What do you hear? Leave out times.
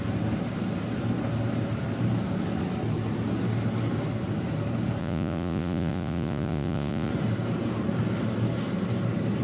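Tabletop wet grinder running steadily, its stone rollers churning soaked rice into idli batter: a continuous motor hum with a wet grinding rumble.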